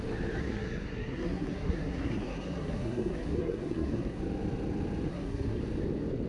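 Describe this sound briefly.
Go-kart engine running hard from on board, its pitch repeatedly rising under acceleration and falling as the throttle is lifted for corners, over a constant rumble and rattle of the chassis.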